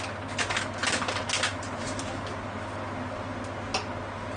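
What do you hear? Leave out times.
Ground pork sizzling and bubbling in its juices in a frying pan.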